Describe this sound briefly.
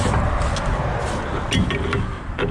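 Pipe wrench working the gland of a hydraulic excavator lift cylinder: irregular metal clicks and clanks as the wrench jaws grip, slip and are reset.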